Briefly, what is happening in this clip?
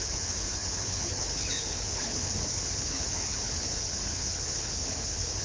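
Steady, high-pitched drone of summer cicadas, unbroken throughout, with faint voices murmuring in the background.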